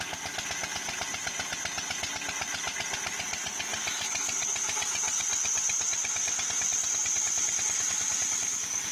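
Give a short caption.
Engine-driven band sawmill running.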